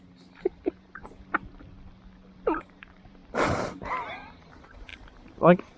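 A man's brief wordless vocal sounds, with a sharp breathy exhale or gasp about three and a half seconds in, followed by a drawn-out groan. A faint steady hum runs underneath until that exhale and then stops.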